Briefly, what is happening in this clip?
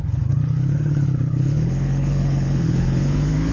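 1985 Honda V65 Sabre's 1100cc V4 engine under way.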